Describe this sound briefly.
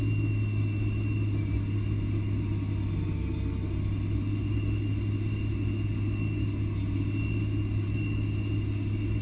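Big articulated tractor's diesel engine, heard from inside the cab, running steadily under load while pulling a plough, with a deep constant drone and a faint high whine.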